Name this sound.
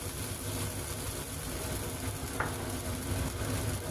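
sizzling wok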